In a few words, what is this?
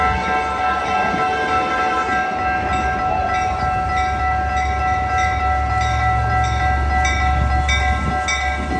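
crossing bell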